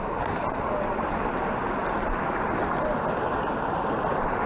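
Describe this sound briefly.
Small creek running over rocks.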